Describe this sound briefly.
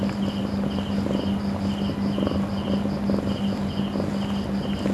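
Crickets chirping faintly in steady repeated trills, over a constant low hum.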